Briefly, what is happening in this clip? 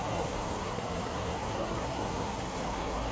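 Horseshoe Falls at Niagara: heavy falling water rushing steadily as an even, deep noise.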